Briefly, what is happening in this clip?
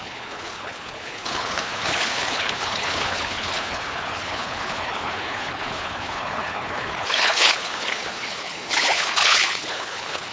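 Small waves washing in over a pebble beach, surging one after another.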